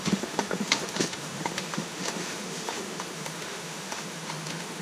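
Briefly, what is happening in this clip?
Irregular footsteps on a forest trail as a person walks past carrying a canoe on the shoulders.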